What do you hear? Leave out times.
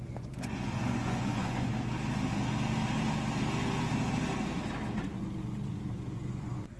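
Pickup truck engine idling steadily, with a few sharp metal clinks and one knock as a tow line is hooked to the front of a truck.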